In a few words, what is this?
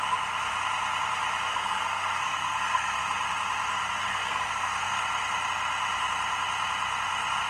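hiss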